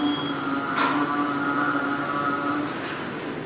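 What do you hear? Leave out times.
A woman's voice from a patient video played over a hall's loudspeakers: her voice after a botulinum toxin injection for spasmodic dysphonia. It is muffled, with a steady hiss from the playback.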